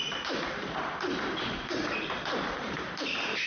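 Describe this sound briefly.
Table tennis multiball drill: ping-pong balls fed in quick succession, each bouncing on the table and struck back with a rubber-faced bat. The result is a fast, steady run of sharp clicks.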